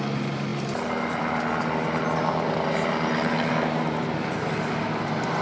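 UH-72 Lakota twin-turbine helicopter flying: a steady engine-and-rotor drone whose pitch shifts about half a second in.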